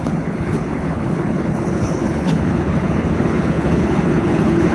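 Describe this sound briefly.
Diesel multiple-unit passenger railcar set running into the station and slowing, its engines and wheels growing louder.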